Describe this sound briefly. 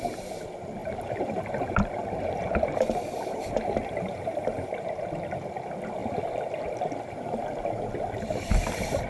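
Muffled underwater sound of scuba regulators: gurgling bubbles from divers' exhalations, with scattered clicks and knocks.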